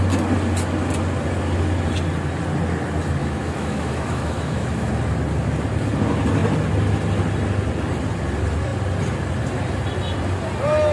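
Street traffic noise: a steady low rumble of motor vehicles running past, with indistinct voices mixed in. The sound cuts off suddenly near the end.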